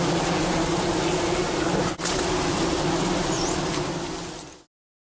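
Honeybee colony buzzing: a dense, steady hum of many bees, broken by a brief click about one and a half seconds in, then cutting off suddenly near the end.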